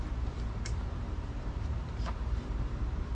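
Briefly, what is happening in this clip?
Hollow-ground blade of a Jungle King knife slicing into a raw potato.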